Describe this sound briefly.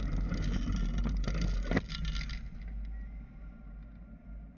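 Hang glider launch cart rolling and rattling over a dirt track during a tow launch.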